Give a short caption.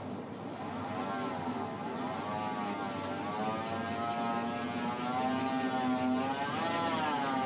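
Tower crane's electric drive motor whining as the crane moves.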